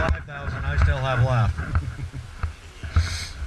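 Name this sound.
RC car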